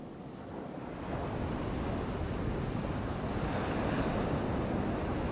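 Choppy sea water and wind, with wind buffeting the microphone; the water noise swells about half a second in and the low wind rumble grows near the end.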